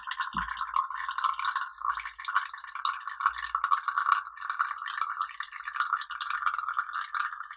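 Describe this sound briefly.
A thin, steady stream of tea poured from a glass pitcher into a tall ribbed glass cup, trickling and splashing, its pitch rising slowly as the cup fills.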